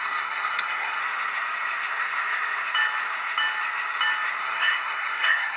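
Soundtraxx Tsunami sound decoder in an Atlas HO-scale ALCO C424 model locomotive playing a running diesel engine sound through its small speaker as the model rolls slowly. About two and a half seconds in, a bell starts ringing, about one and a half strokes a second.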